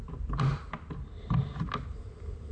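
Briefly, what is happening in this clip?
Irregular thunks, clicks and clatter of a hard plastic motorcycle body part, needle-nose pliers and small hardware being handled and set down on a desk.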